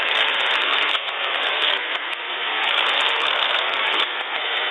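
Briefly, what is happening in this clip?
Steady hiss of HF band static from a Winradio Excalibur Pro SDR receiver tuned to the 5616 kHz Gander oceanic air-traffic channel. The channel is open with no one transmitting, and the audio is limited to a narrow voice passband.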